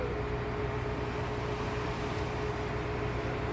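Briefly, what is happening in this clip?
A small fishing boat's engine running at a steady drone with a constant hum as the boat moves along.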